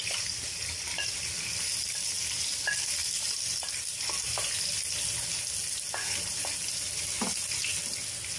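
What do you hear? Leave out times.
Hot oil sizzling in a frying pan.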